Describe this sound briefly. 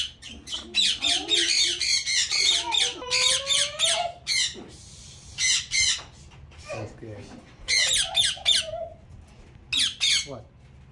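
Parrots squawking: quick series of loud, harsh calls, coming in runs with short gaps between them.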